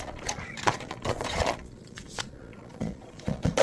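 Crinkling and rustling of foil booster-pack wrappers and card packaging being handled, with scattered light clicks and taps.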